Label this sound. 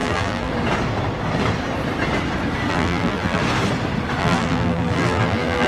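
freight train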